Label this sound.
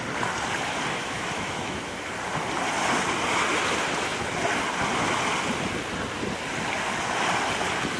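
water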